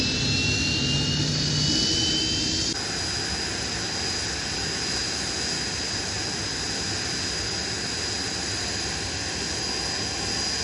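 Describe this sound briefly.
Blackburn Buccaneer's Rolls-Royce Spey turbofan spooling up on start: a whine that climbs steadily in pitch over a heavy rumble.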